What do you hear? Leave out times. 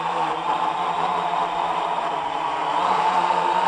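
AEE AP10 Pro quadcopter's four electric motors and propellers hovering and flying close by.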